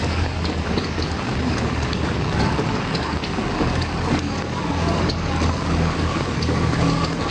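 Heavy rain pouring onto a paved street: a steady hiss dotted with the ticks of nearby drops. In the second half a motor vehicle's engine hums low underneath, with a motorcycle coming up the road.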